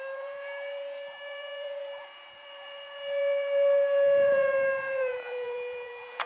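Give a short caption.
Electric model aircraft's motor whining steadily overhead, growing louder as the plane flies past and dropping slightly in pitch as it passes.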